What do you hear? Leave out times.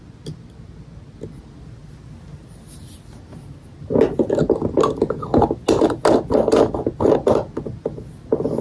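Clinks, knocks and rustles of a square glass ink bottle and its cap being handled and cleared off a wooden desk.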